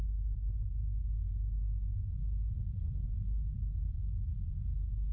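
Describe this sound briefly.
Catamaran ferry's engines running with a loud, steady low rumble as the vessel manoeuvres to berth.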